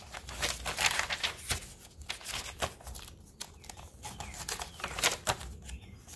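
Pages of a handmade junk journal, layered book and dyed papers, being turned and handled. Dry paper rustles and crinkles come thickest in the first second or so, then single scattered crackles.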